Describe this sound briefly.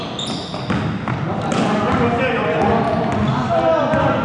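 Indoor basketball game in a hall: a ball bouncing and players' voices calling out across the court, with sharp knocks from play.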